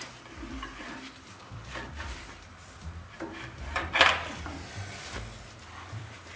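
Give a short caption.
Rubber hydraulic hoses being handled and pulled through a tractor's frame by hand: irregular rubbing, rustling and light knocks of hose and fittings against metal, with a rag being worked over them.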